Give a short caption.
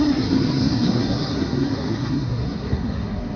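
Bombardier Flexity 2 tram pulling into a street stop and braking to a halt. It grows louder as it draws alongside, and a high electric whine from its drive slides down in pitch as it slows.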